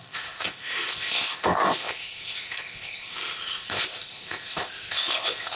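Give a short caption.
Two wooden sticks stirring and mashing thick ragi (finger millet) kali in an aluminium pot, with irregular knocks and scrapes of wood against the pot.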